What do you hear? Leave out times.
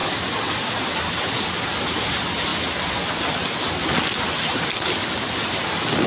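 Steady background hiss.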